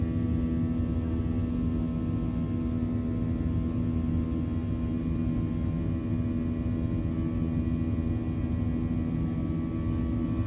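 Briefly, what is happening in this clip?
Boeing 737-800's CFM56-7B jet engines heard from inside the cabin at high thrust: a steady drone with several steady tones layered on it, the buzzsaw of the fan blade tips running faster than sound.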